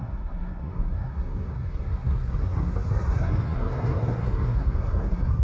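Steady low rumble of wind and road noise from a car driving on a city street. A streetcar passes the other way, its sound swelling through the second half.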